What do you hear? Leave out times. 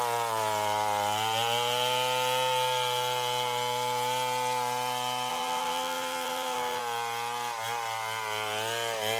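Stihl 070 two-stroke chainsaw ripping a merbau log lengthwise into beams.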